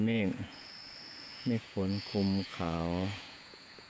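An insect trilling in a steady high-pitched tone: one call of about a second, then a shorter one.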